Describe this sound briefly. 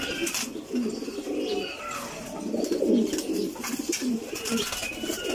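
Domestic pigeons of a breeding pair cooing over and over, one low rolling coo after another with hardly a pause.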